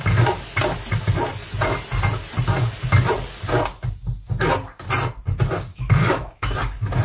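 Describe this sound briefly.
A wooden spoon scraping and knocking against a fine stainless-steel mesh sieve as blended strawberry purée is pressed through it into a steel pot, straining out seeds and lumps: many short scrapes and taps.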